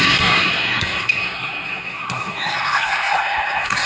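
A volleyball struck hard with a loud bang right at the start, echoing through a large indoor sports hall, followed by a lighter click about a second in and a sharp smack just after. Voices call out near the end.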